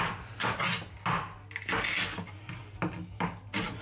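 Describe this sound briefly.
Chef's knife chopping fresh red chillies on a plastic cutting board.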